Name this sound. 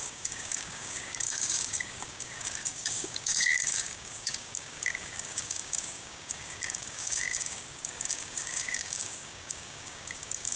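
clicks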